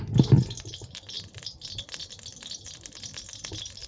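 Wood cooking fire crackling, a dense run of rapid, irregular small pops. A brief, louder low-pitched sound comes about half a second in.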